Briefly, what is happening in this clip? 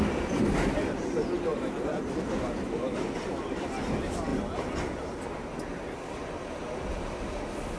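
Running noise heard inside an R68A subway car moving through the tunnel.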